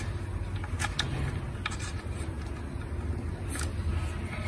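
A few faint clicks and handling noises from test leads and analogue meter terminals being worked by hand, over a steady low hum.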